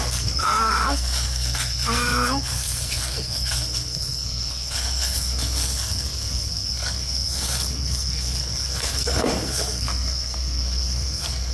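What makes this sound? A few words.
insects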